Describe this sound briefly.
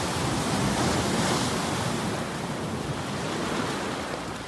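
Ocean surf breaking and washing against a rocky shore.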